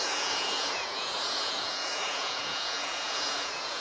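Cordless electric pollen blower running steadily, its small fan motor giving a high whine over a rush of air as it blows bayberry pollen onto the trees. The pitch dips briefly about a second in and again near the end.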